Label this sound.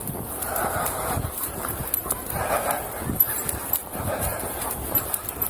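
footsteps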